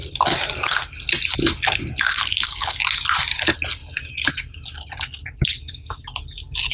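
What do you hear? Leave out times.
Close-miked chewing of a mouthful of cheese pizza: a dense, continuous run of small mouth clicks and smacks.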